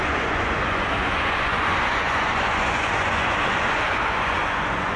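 Airbus A330-200 airliner's jet engines running at low power as it rolls slowly along the runway after landing: a steady, even rush of noise without clear tones.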